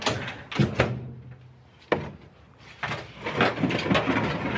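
A Ford Transit's bulkhead partition being worked loose and lifted out of the cargo area: a string of sharp knocks and bangs as the big panel strikes the van body, then a couple of seconds of scraping and clattering as it is tipped and slid free.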